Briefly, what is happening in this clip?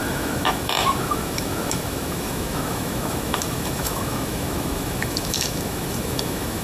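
Plastic chopsticks stirring wet ramen noodles in a ceramic soup mug, clicking and scraping against its sides.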